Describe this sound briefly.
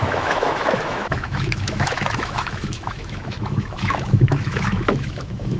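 Wind rumbling on the microphone, with scattered knocks and rustling as people shift about in a drift boat to net a fish.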